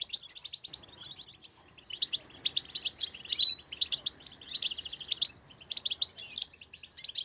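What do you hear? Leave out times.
European goldfinches calling and twittering in rapid, unbroken runs of high chirps.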